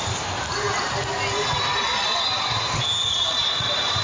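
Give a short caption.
Busy indoor volleyball gym: many indistinct players' and spectators' voices echoing in a large hall, with the thuds of volleyballs being hit and bounced. Short high-pitched squeaks sound again and again.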